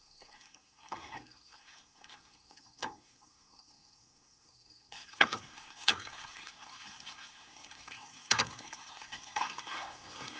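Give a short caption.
A metal ladle stirring chicken gizzards in boiling water in a large metal pan: liquid sloshing with the ladle clinking against the pan. It starts with a few scattered clinks.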